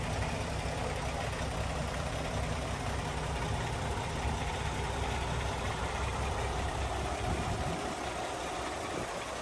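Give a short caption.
Heavy diesel truck engine running steadily at idle, a continuous low rumble.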